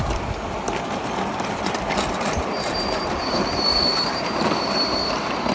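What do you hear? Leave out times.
Large-scale model train rolling past on garden railway track, a steady rumble with its wheels clicking over the rail joints.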